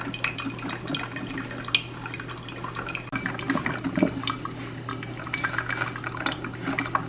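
Drip coffee maker brewing: coffee trickling and dripping from the brew basket into the glass carafe through a paper napkin used as a makeshift filter, with irregular small ticks and sputters. A steady low hum runs underneath.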